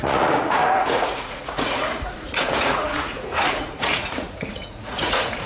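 Irregular knocks and clatter of hard objects being handled and set down, about one or two a second.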